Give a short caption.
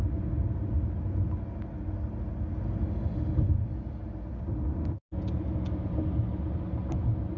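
Car tyres rolling on a grooved concrete bridge deck and highway ramp, heard inside the cabin.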